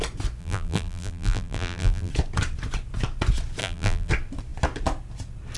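A tarot deck being shuffled by hand: a quick, irregular run of card flicks and soft taps.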